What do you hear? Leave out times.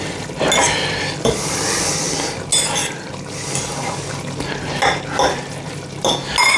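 A fork tossing sauce-coated jajangmyeon noodles in a bowl.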